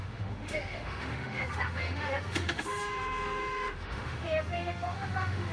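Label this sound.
car horn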